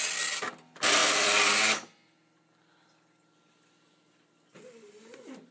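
Tandy TRS-80 Line Printer V dot-matrix print head printing, two loud passes of about a second each with a short gap between, as it runs lines of its offline self-test. A short, fainter sound with a wavering pitch follows about four and a half seconds in.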